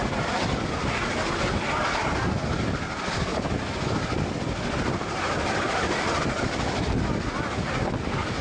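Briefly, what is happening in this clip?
Steady, loud running noise of a steam-hauled passenger train at speed, heard from an open window of one of its cars: the wheels rumble and clatter on the rails throughout.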